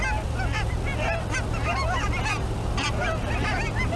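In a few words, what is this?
goose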